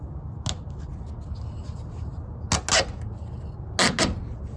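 Sharp plastic clicks as a retaining washer is pushed down the ribbed plastic mounting rods of a transmission cooler kit: one click, then two quick pairs about a second apart.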